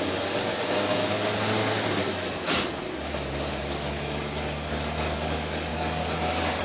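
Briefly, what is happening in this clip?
Land Rover Series II engine and drivetrain under way, heard from the cab.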